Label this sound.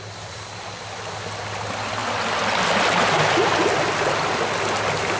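stream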